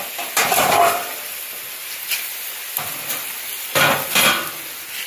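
Metal clattering: a sheet-steel cover and a metal fork knocking against a charcoal grill, in two pairs of sharp clanks, one pair near the start and one near the end.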